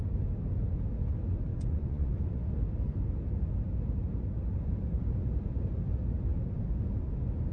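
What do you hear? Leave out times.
A car cruising at highway speed, heard from inside the cabin: a steady, low rumble of road and wind noise.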